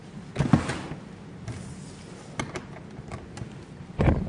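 Handling noise as a metal clip on a sled tow pole is worked onto the sled: a dull thump about half a second in and another near the end, with a few light clicks between.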